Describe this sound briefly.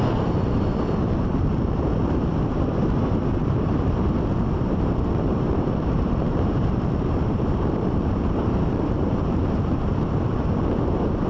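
ValueHobby E450 brushless electric motor spinning an 11x5.5 propeller on a foam RC airplane in flight, heard from a camera on the airframe: a loud steady rush of prop wash and wind with a thin high motor whine.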